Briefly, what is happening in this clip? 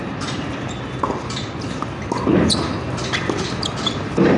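Tennis balls struck by rackets during a doubles rally.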